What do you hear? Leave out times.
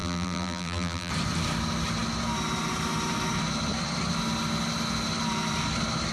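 John Deere 75D compact excavator's diesel engine idling steadily.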